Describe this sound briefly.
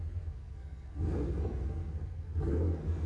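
2023 Ford Ranger Raptor's 3.0-litre twin-turbo V6 exhaust in Sport mode, idling steadily.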